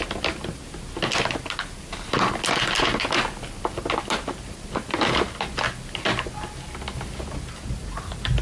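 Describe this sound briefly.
Handling noises of spooning powder into a cup.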